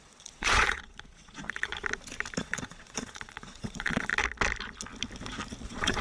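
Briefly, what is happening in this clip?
Underwater recording.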